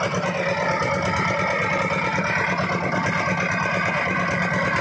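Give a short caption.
A wooden boat's engine runs steadily, with a fast even beat.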